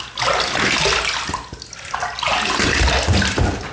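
Water splashing at a sink as the face is rinsed with handfuls of water after a shaving pass, in two uneven bouts with a few dull thumps near the end.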